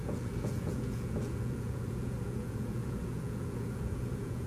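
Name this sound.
marker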